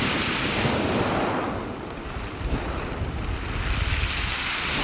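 North Sea waves breaking on a pebble beach and washing back, with wind buffeting the microphone. The surf eases about two seconds in and builds again toward the end.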